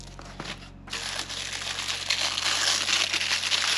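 Tissue paper crinkling and rustling as it is unfolded and handled by hand, starting about a second in and getting louder.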